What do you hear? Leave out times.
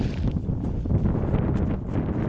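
Wind buffeting the camera microphone with a heavy low rumble, over scattered footsteps on snow-covered river ice.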